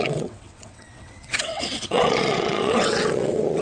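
A small chihuahua–miniature pinscher mix dog growling while guarding its peanuts: a short growl at the start, another about one and a half seconds in, then a long, steady growl from about two seconds in that stops just before the end.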